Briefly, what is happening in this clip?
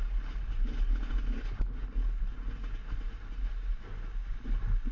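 Enduro dirt bike engine running at low revs, the throttle rising and falling again and again as the bike picks its way over rocks, with scattered knocks from the bike striking stones and a heavy low rumble on the helmet camera.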